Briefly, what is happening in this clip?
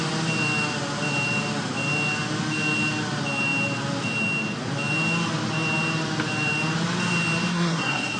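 Two-stroke chainsaw running under load as it cuts into a tree, its pitch wavering.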